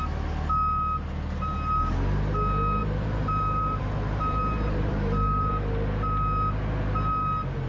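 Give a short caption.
A 1993 JCB 214SMC backhoe loader's 92 hp diesel engine runs steadily as the machine is driven.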